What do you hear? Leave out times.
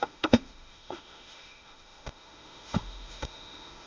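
Hand tools striking earth and bamboo.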